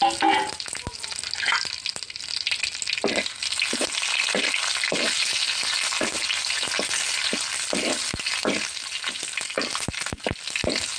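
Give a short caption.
Bay leaves, cumin seeds and dried red chillies frying in hot oil on a flat iron pan for a tempering: steady sizzling with many crackles and the clicks of a metal spoon scraping the pan.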